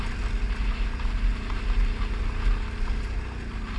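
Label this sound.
ATV engine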